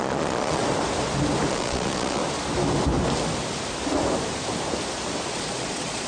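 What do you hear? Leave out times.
Two peals of thunder over steady rain.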